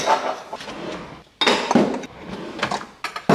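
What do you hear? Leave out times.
Dry food being poured.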